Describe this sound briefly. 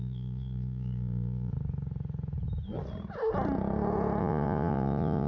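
Lions growling during mating.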